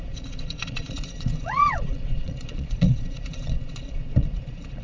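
Wind buffeting the microphone on a small boat on open water, with low thumps of water against the hull. There is a run of sharp clicks early on and one short high cry that rises and falls about two seconds in.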